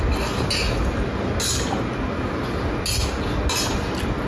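Eating noises at a table: several short slurps of noodles and the scrape and clink of a fork and chopsticks against metal bowls.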